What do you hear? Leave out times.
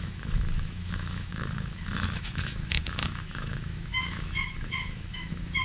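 Highland Lynx cat purring steadily, a faint low rumble.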